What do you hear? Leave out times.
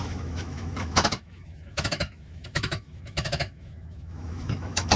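Sheet-metal dent repair on a Toyota Tundra's dented steel door.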